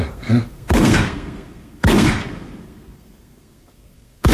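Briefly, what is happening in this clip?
Three handgun shots.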